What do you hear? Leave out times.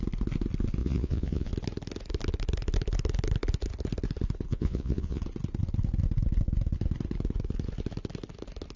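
Very fast fingertip tapping on a leather duffel case held close to the microphone.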